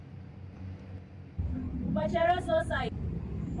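Steady low outdoor background hum, then an abrupt jump in level about one and a half seconds in, followed by a girl's high voice speaking briefly into a microphone.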